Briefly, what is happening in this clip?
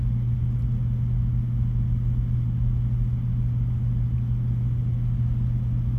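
A steady low hum and rumble that does not change.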